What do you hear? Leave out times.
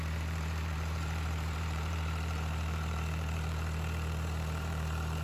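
Massey Ferguson 245 tractor engine running steadily while pulling a tiller through garden soil.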